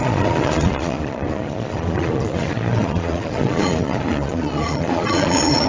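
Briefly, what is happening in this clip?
N3-type tram running along the track, heard from on board.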